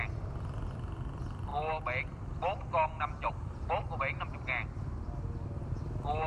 Speech > Solo speech
Của Biển Bốn Con 50, Bốn Của Biển 50 Ngàn
Man sell crab. Record use iPhone 7 Plus 2024.12.23 17:08